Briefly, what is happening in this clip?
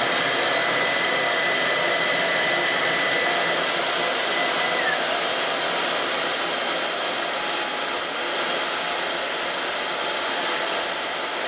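Turbocharger-based homemade turbojet engine running on LPG and kerosene: a loud jet roar with a high turbine whine.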